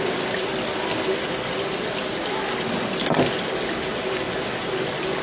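Water splashing and pattering steadily over a faint steady hum, with one sharp knock about three seconds in.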